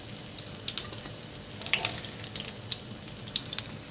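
Hot oil sizzling in a frying pan where batter fritters have been frying, with scattered small clicks and pops as the fritters are lifted out with tongs.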